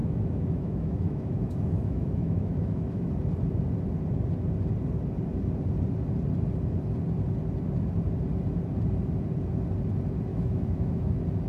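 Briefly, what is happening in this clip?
Steady low rumble inside the cabin of an Airbus A319-112 on approach, heard from a seat over the wing with flaps extended: engine and airflow noise, with a faint steady hum over it.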